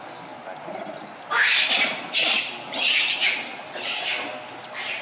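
A monkey screeching: four harsh calls in quick succession, starting about a second in. Near the end comes a brief, fast, high rattle.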